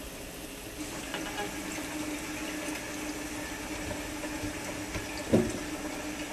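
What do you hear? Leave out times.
Kitchen tap running as hands are washed under it, a steady rush of water over a low hum.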